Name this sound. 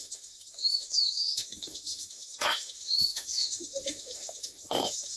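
golf club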